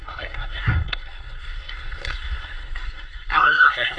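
People's voices chattering, with one long high rising-and-falling vocal exclamation about three and a half seconds in, over a steady low rumble.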